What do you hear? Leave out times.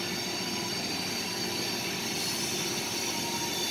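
Covered hopper cars rolling past on steel wheels, with a continuous mix of steady high-pitched squealing tones over the rumble of the train.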